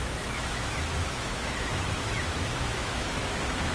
Weekend afternoon late spring, a fresh wind in the poplar trees, drone of a remote sound system
(Sony PCM D50, DPA4060)
Berlin, Germany